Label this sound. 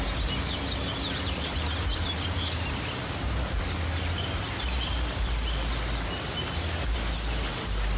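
bird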